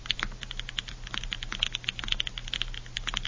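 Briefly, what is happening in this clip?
Keycult No. 2/65 custom 65% mechanical keyboard with lubed and filmed H1 switches, Durock stabilizers and GMK keycaps, typed on steadily.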